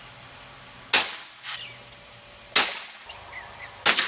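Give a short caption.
.17 HMR rifle shots from a Ruger 77/17 bolt-action.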